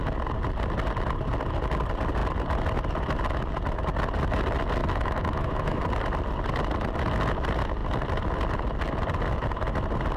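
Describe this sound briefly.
Go-kart engine running loud and steady at racing speed, heard from an onboard camera on the kart.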